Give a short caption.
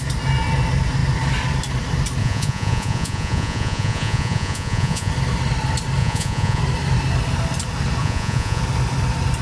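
Diesel-electric locomotive pulling a passenger train slowly away from the platform.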